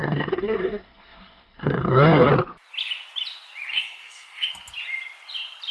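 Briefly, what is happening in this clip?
Lion roaring.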